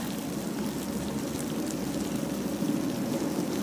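Fish and vegetables in a banana leaf sizzling on a hot flat-top griddle as sauce is ladled over them: a steady crackling hiss over a steady low hum.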